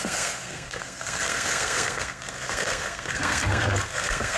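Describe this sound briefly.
Kitchen handling noises.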